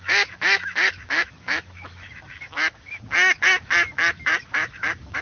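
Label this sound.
duck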